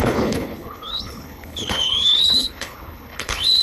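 Fireworks going off: several sharp bangs, with whistling tones gliding in pitch between them. A steady high-pitched whistle starts near the end.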